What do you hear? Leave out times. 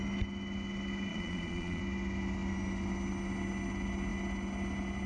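Steady drone of an aircraft's engine heard from on board in flight, with a strong low hum and a thin high whine that hold level throughout.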